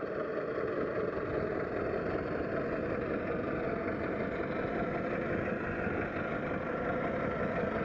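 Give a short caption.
Radio-controlled scale model trucks driving over gravel, their motors and gearboxes giving a continuous, steady drone.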